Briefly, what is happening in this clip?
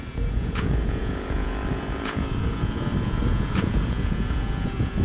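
Motorcycle engine running under way, recorded by an onboard camera, with wind rumbling on the microphone.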